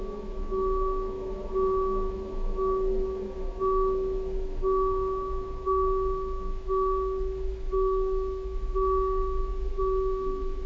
kautenbach, railroad crossing
At the gates of a railroad crossing close to the station. The warning signal as the gates close and a train passing by slowly.
At the end a kind of mysterious sound evolution by the long electric wires.
Kautenbach, Bahnübergang
An den Bahnschranken nahe des Bahnhofs. Das Warnsignal beim Schließen der Schranken und ein Zug, der langsam vorbeifährt. Am Ende ein mysteriöses Geräusch bei den langen elektrischen Drähten.
Kautenbach, passage à niveau
Sur un passage à niveau avec barrières proche de la gare. Le signal d’alerte indique que les barrières se ferment et un train passe à faible vitesse. À la fin, une sorte de bruit mystérieux qui se propage sur les long fils électriques.
Project - Klangraum Our - topographic field recordings, sound objects and social ambiences
Kautenbach, Luxembourg, 9 August 2011